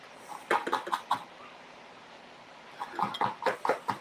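Light, sharp clicks and taps in two clusters, about five a little under a second in and a quicker run near the end, as small tools are handled at a soldering bench.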